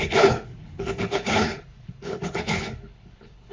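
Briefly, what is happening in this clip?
Kitchen knife cutting tomatoes on a wooden cutting board.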